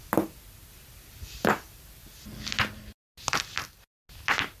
Sound effects > Human sounds and actions
Joint pops multiple 01
back, back-cracking, crack, cracking, finger, joint, joint-pop, joint-popping, joints, knuckles, pop, popping